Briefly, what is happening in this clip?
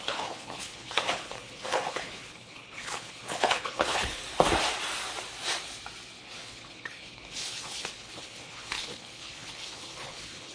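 A Jindo dog's small movements on a foam puzzle mat.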